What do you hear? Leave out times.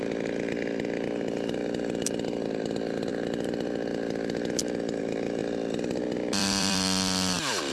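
Gas chainsaw running at full throttle as it cuts through a tree trunk.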